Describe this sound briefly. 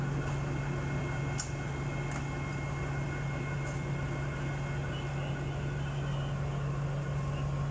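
Alsthom diesel-electric locomotive 4301 idling at standstill: a steady low engine hum with a faint higher whine, unchanging in level.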